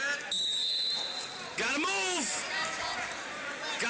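Men shouting from the mat side, loudest about two seconds in, with one short, steady, high referee's whistle blast about half a second in.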